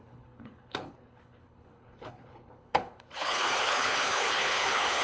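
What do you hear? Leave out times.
Electric drill running, most likely drilling the aluminium frame.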